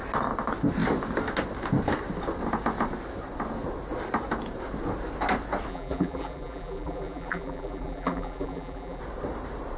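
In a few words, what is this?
handling noise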